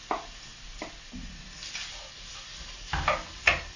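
Frying pan of diced onions and boiled beef cubes sizzling as the onions go in, with a wooden spoon stirring and scraping against the pan, a few sharp knocks.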